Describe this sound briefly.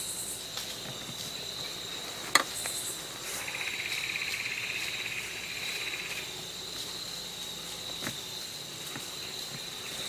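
Woodland ambience of insects: a steady thin high insect whine.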